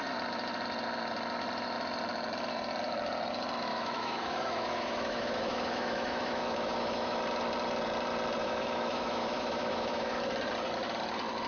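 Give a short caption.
OBR 57cc twin-cylinder two-stroke engine in a 1/5-scale RC car idling.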